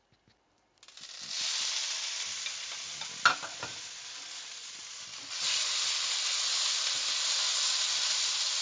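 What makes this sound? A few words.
frying noodles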